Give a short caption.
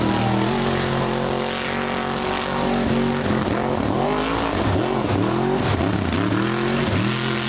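Mud-bog truck engine revving hard as the truck drives through deep mud, its pitch climbing and dropping again and again.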